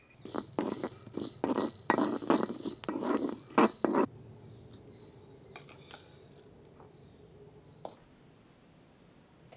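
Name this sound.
spices in pan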